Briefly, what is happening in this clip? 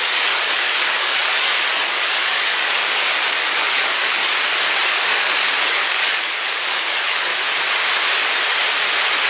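Steady rain falling, a loud, dense, even hiss with no let-up.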